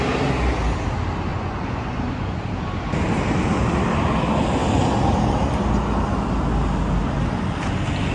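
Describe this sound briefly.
Road traffic noise: a steady hum of passing cars and trucks, with no voices.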